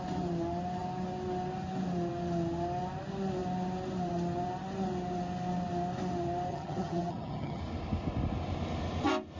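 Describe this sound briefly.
Claas Jaguar forage harvester working, a loud drone whose pitch wavers slightly.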